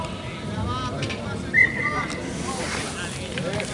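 Wind rumbling on the microphone with faint, distant voices from the pitch, and a short high steady tone about two seconds in.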